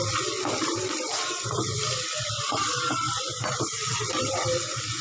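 Oil sizzling as chopped onion, green chilli and curry leaves are sautéed in a pan, with a wooden spatula scraping and knocking against the pan now and then.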